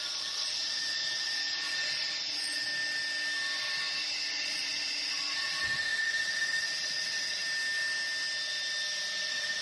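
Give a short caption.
CNC router spindle running at high speed while its small bit engraves grooves into a wooden board: a steady whine of several held tones over the hiss of cutting, some tones dropping out and coming back as the cut changes.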